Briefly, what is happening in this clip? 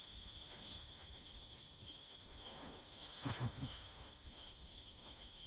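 A steady, high-pitched chorus of forest insects buzzing in several pitch bands at once.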